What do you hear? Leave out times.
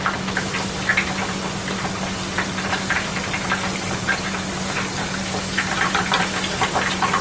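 Coated karaage chicken pieces deep-frying in a pot of hot oil: a steady sizzle with irregular crackling pops.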